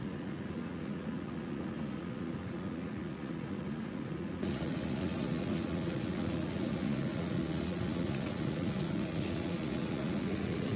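Food sizzling in a hot frying pan: chicken pieces going into the oil, then Brussels sprouts and onions sautéing under a wooden spoon. A steady hiss that gets louder and brighter about five seconds in.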